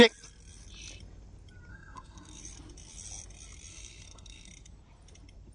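A sharp knock just after the start, then a spinning fishing reel being wound for a second or two, a soft high whirr with fine ticking, while a catch is played on a bent rod.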